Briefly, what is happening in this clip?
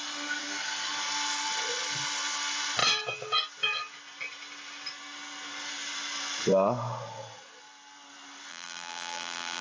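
Electric coffee grinder grinding beans for filter coffee.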